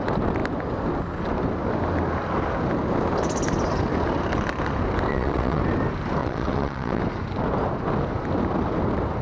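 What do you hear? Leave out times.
Heavy, continuous wind buffeting on a bicycle-mounted camera's microphone during a ride in traffic, mixed with passing motor vehicle noise.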